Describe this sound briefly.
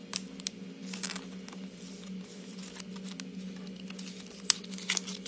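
Thin plastic card sleeves crinkling and clicking in short, scattered bursts as trading cards are slid into them and handled, over a steady low hum.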